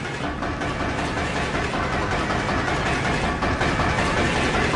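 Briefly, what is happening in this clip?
A dense, jumbled wash of noise from many video soundtracks layered and playing at once, with no single sound standing out, growing steadily louder.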